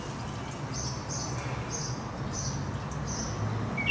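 A small bird chirping, short high chirps repeating about every half second to second, over a faint low steady hum.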